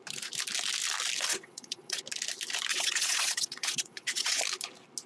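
Paper wrapping crinkling and rustling in irregular bursts as a cut bar of soap is unwrapped by hand.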